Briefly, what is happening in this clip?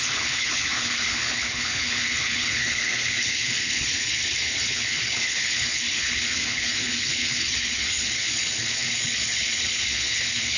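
Grain hopper wagons of a freight train rolling past: a steady rush of wheel-on-rail noise with a high hiss.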